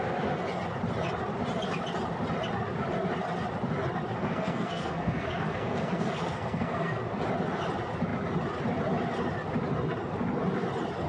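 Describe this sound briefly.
Intermodal freight train rushing past close by, behind a class 186 electric locomotive: a loud steady rolling rumble of container and trailer wagons, with the wheels clacking in a steady rhythm over the rails.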